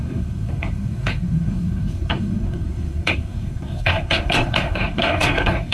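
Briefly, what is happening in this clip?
Plastic clicks and ticks as a plastic fan holder cap is turned by hand and screwed onto the fan hub of a Balmuda AirEngine air purifier. A few single clicks come first.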